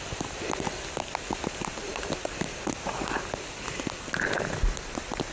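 Rain falling: a steady hiss with irregular sharp drops hitting close by.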